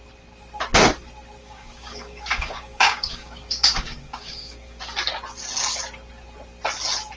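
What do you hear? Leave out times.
Someone handling things at a table.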